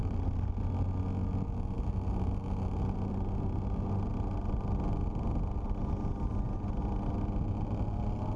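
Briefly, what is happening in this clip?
Racing kart engine heard on board at speed.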